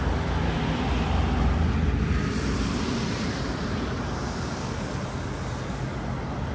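Road traffic on rain-wet city streets: a vehicle's low engine rumble at first, then a passing hiss of tyres on wet road in the middle, over steady street noise.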